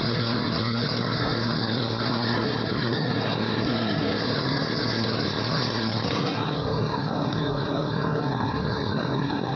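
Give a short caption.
Massey Ferguson tractor's diesel engine running steadily while the tractor is driven across a field, heard from the driver's seat.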